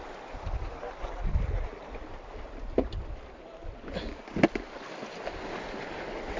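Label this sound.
waves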